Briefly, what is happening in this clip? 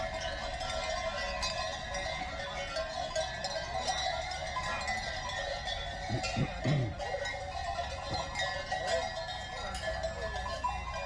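Many goat bells clanging and ringing together without pause as a herd of goats is driven into a pen.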